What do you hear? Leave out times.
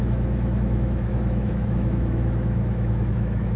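Kenworth T800 truck's diesel engine running steadily on the move, heard from inside the cab.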